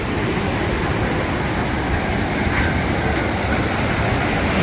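Ocean surf breaking over rocks and washing in as foamy whitewater, a steady rush with a deep rumble underneath.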